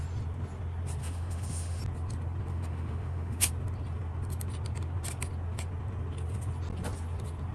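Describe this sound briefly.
Scattered small clicks and ticks of a precision screwdriver and pliers working on the plastic and metal parts of an opened DJI Mini 3 Pro drone, over a steady low hum.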